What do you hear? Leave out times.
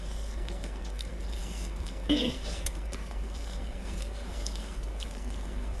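Close-miked eating by hand: chewing and small wet mouth clicks as rice mixed with dal and fish is eaten, scattered all through.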